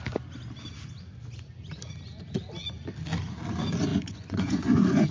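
Strong sticky tape being peeled off the lid seam of a 3D-printed RC boat hull, with scattered clicks and short high squeaks as the adhesive lets go, growing louder near the end.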